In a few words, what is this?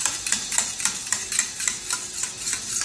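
spoon stirring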